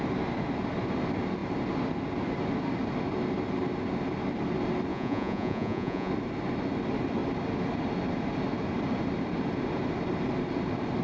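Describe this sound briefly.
Steady cabin noise inside an airliner waiting short of the runway: jet engines idling under a constant air-conditioning hum.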